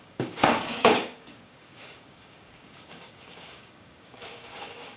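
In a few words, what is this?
dog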